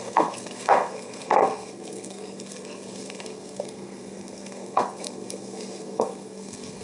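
A utensil stirring a cream cheese, green onion and dried cranberry mixture in a glass bowl, knocking against the bowl: three quick knocks in the first second and a half, then two more, spaced further apart.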